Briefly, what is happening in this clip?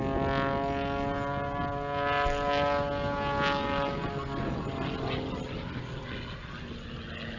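Propeller-driven aerobatic plane's engine drone as it flies a loop overhead.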